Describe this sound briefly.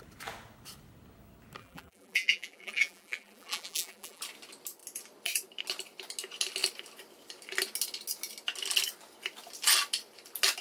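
Sharp metallic clinks and taps as the aluminium timing chain cover of a Honda F20C engine is worked loose from its sealant and lifted off the block.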